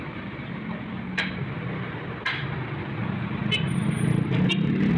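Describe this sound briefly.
City street traffic: motor vehicles passing.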